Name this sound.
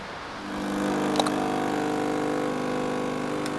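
espresso machine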